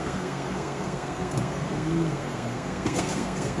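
Steady fan-like background hiss, with a faint low voice briefly about two seconds in and a few light handling clicks near the end.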